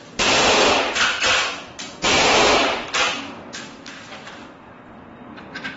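Two shots from a Lynx 94 straight-pull rifle in .223 Remington fitted with a sound moderator, about two seconds apart, each ringing on briefly in the room. Between the shots and after the second, sharp metallic clicks as the straight-pull bolt is cycled.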